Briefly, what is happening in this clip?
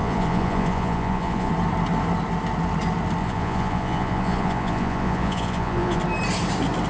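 Diesel road-switcher locomotive running steadily as it moves slowly past at low throttle: a constant low engine hum with a steady mid-pitched whine.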